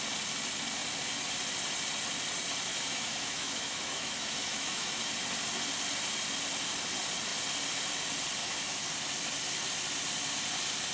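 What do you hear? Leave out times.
Rotax 912 aircraft engines of a spherical airship running steadily on the ground, turning its ducted propellers, one even drone with no change in pitch.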